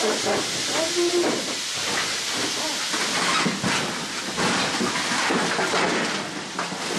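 Steady hiss with the rustle and knock of workers' protective suits and gear as they crouch and move in a cramped space, and faint muffled voices now and then.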